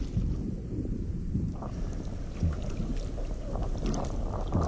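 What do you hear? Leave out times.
Wind buffeting the microphone over water sloshing and splashing against the side of a paddleboard as a black drum is handled alongside.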